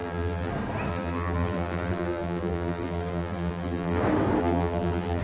ONE MALL، Wadi Al Shaheeniya St, Doha, Qatar - 01 Mall, Qatar
One of a series of sound walks through Qatar's ubiquitous shopping malls
قطر Qatar, February 2020